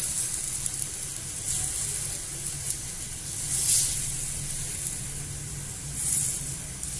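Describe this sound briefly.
Besan chilla batter sizzling on a hot oiled iron tawa.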